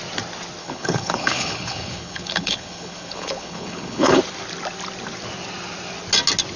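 Scattered clicks, knocks and small water sounds from fishing tackle being handled on an inflatable boat while a hooked fish is drawn in, with a dull thump about four seconds in and a sharp knock about six seconds in.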